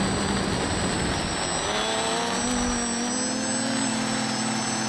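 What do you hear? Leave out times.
Graupner X-44 RC model aircraft's motors and propellers, recorded from its onboard camera. A steady whine with several tones that waver slightly in pitch, over air rushing across the microphone.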